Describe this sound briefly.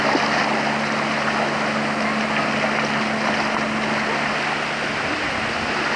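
Steady wind and water noise on a camcorder microphone, heard as an even hiss, under a low steady drone from a distant motorboat.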